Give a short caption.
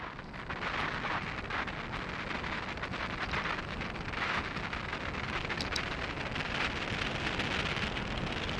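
Mountain bike tyres rolling over a loose gravel dirt track, a steady crunching hiss with scattered small clicks, under a low rumble of wind buffeting the camera microphone.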